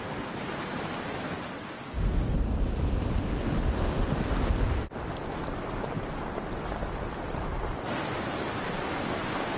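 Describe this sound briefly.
Floodwater rushing, a steady noisy roar made of several spliced clips.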